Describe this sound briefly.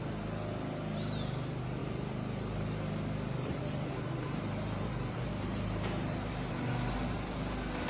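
Steady drone of engine-driven concrete equipment running, with a few sharp knocks.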